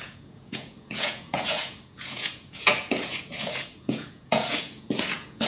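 A hand mixing flour and other dry ingredients in a plastic bowl: a run of short, irregular rustling and scraping strokes, about three a second, starting about half a second in.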